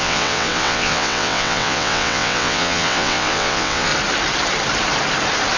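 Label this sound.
rain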